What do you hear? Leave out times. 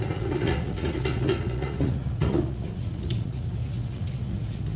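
Hand wet sanding of clear coat with 2000-grit paper on a soft hand pad: a light sizzle of the wet paper rubbing back and forth, fine because the finer grit is cutting less. A work table rattles along.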